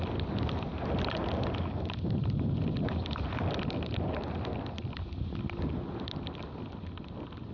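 Wind and rushing water around a Dart 16 catamaran sailing fast in a strong breeze, with many sharp crackling ticks of water drops striking the camera. The noise eases in the second half.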